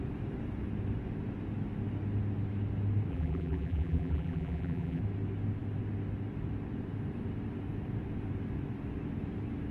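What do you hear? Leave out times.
De Havilland Otter floatplane in cruising flight: the engine and propeller drone steadily, with rushing air.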